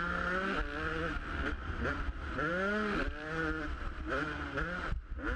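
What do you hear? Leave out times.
Motocross bike engine heard from the rider's helmet, revving up and dropping back over and over as it is ridden hard around the track, with the throttle cut briefly a few times. Wind rushes over the microphone throughout.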